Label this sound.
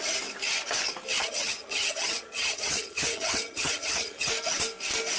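hacksaw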